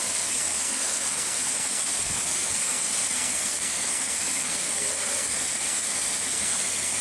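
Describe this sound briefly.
Steady rush of a shallow stream and small waterfall, with the Redcat RC rock crawler's motor running at times as the truck climbs the wet rocks.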